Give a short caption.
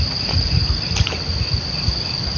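Steady high-pitched insect chirring.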